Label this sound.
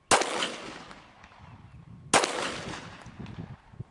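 pistol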